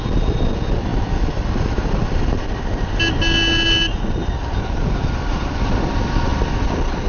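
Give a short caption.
Royal Enfield Himalayan's single-cylinder engine running under way, over a steady low rumble of road and wind noise. Vehicle horns beep several times.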